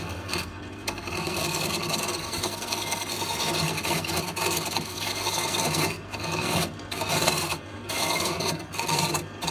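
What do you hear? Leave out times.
Roughing gouge cutting a wooden blank spinning on a wood lathe at low speed, about 600 RPM: a rasping, scraping cut that swells and eases as the tool bites. A steady low hum from the running lathe sits underneath.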